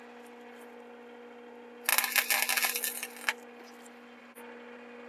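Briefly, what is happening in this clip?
Arc welding on steel.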